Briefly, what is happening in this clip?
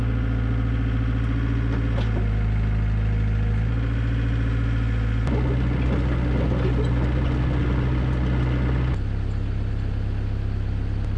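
Compact excavator's diesel engine running steadily.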